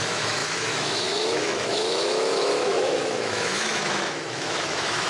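Demolition derby cars from the 1980s class running in the arena, engines revving up and down over a constant din, with one engine rising in pitch about one and a half seconds in and falling away again.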